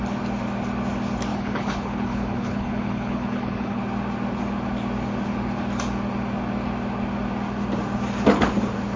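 Steady low electrical hum of a classroom projector and its cooling fan, with a few faint clicks. A brief knock or rustle comes about eight seconds in.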